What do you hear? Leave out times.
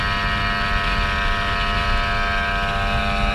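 Motorboat engine running steadily at speed, a constant drone over the rumble of wind and water as the boat moves across the lake.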